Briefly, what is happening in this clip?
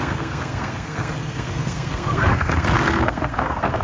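Honda 125 single-cylinder four-stroke motorcycle engines running at a steady cruise as two bikes ride side by side, with wind buffeting the microphone.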